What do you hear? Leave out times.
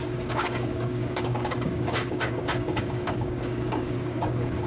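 Small irregular clicks and ticks of metal flange nuts being threaded by hand onto the brake power booster's studs at the firewall, over a steady low hum.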